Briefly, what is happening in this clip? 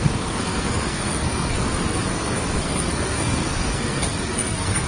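Steady rushing of water from a forest stream and waterfall flow, an unbroken wash of noise.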